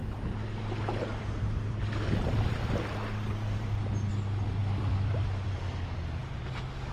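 Beach ambience: waves washing ashore and wind on the microphone, under a steady low hum that fades slightly near the end.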